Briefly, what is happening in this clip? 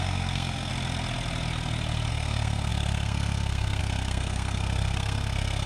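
Diesel engine of a Swaraj tractor running steadily as it slowly pulls a trolley loaded with soil.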